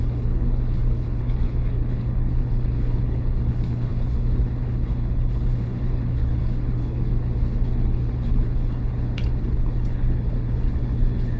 Banqiao District, New Taipei City - Taiwan High Speed Rail
Taiwan High Speed Rail, from Taipei Station to Banqiao Station, Messages broadcast station, Zoom H4n+ Soundman OKM II
Banqiao District, 華翠大橋(萬華), 30 January 2014, 18:50